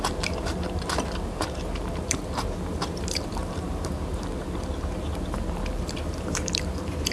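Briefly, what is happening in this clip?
A person chewing food close to the microphone, with many small wet mouth clicks.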